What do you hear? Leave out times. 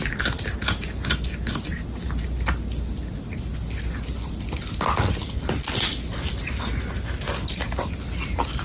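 Serval chewing a raw chicken wing held in a hand, with irregular sharp crunches as it bites through the meat and bone.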